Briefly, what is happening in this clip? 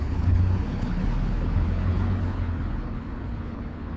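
Volkswagen ID. Buzz electric van driving slowly past.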